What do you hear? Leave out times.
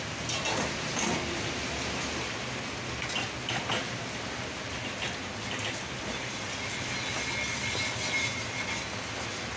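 Steady rain falling.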